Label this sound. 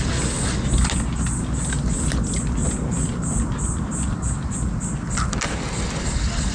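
wind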